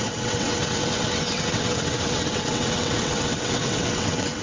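Banbury internal mixer running: a loud, steady mechanical noise with a hiss and a few steady whining tones through it.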